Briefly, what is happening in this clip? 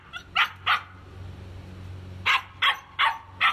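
White German Shepherd puppy yapping in quick runs of short, high-pitched barks, several at a time.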